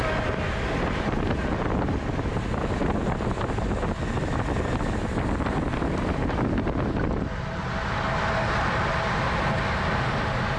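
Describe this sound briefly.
Wind rushing loudly over the microphone of a camera riding on a racing bicycle at speed.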